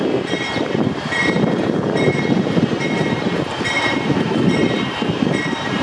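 Passenger train rolling slowly into the station: a steady low rumble from its engine and wheels, with a short high ringing tone repeating a little more often than once a second.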